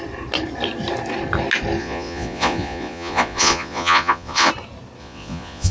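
Small wooden dollhouse furniture pieces clacking and knocking as they are handled and set down on a tiled floor: a run of irregular sharp clicks, thickest in the middle, with one more near the end.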